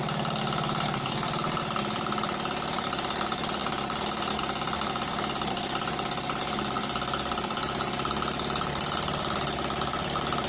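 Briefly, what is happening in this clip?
10cc single-cylinder, water-cooled flathead petrol model engine of Edgar Westbury's Whippet design, running steadily with no stops or changes in speed.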